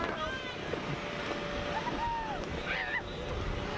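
Teenagers' voices and laughter over a steady low rumble, with a faint steady hum throughout.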